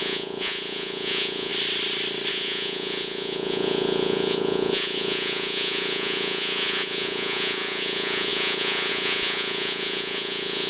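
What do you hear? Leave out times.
A hermetic refrigeration compressor, a condensing unit run as an air compressor, hums steadily while compressed air hisses out at the fitting.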